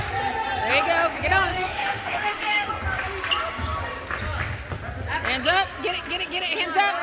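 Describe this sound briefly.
Basketball bouncing on a hardwood gym floor during play, mixed with voices of players and spectators, in the reverberant space of a large gym.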